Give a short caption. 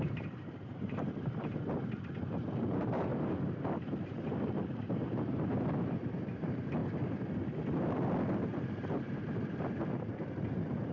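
Motorcycle riding along a dirt track: wind buffets the microphone in uneven gusts over the running engine.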